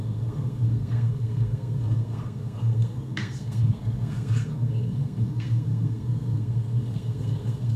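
Wooden spoon stirring a thick sauce in a metal pot, with a few short scrapes and knocks, over a steady low hum.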